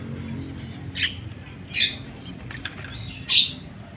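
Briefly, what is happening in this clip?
Fledgling yellow-vented bulbuls in a bamboo cage fluttering their wings in quick, irregular bursts with short, sharp calls while being hand-fed, the begging of young birds at feeding.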